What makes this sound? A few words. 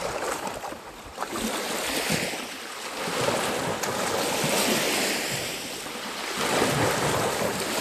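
sea waves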